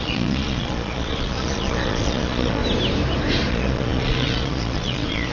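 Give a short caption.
Small birds chirping repeatedly over a low outdoor rumble.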